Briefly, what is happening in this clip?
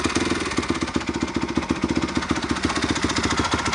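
2007 Honda CRF250R's single-cylinder four-stroke engine.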